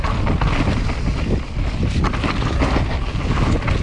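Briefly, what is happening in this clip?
Enduro mountain bike descending a rough trail at speed: wind buffets the action camera's microphone and the bike rattles and clatters over roots and rocks.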